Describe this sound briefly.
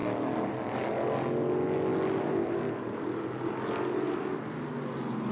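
Pavement modified race car engine running hard on the track, its pitch repeatedly rising and falling as the car accelerates down the straights and lifts for the corners.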